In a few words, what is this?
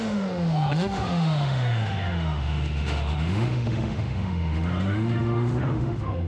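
car engine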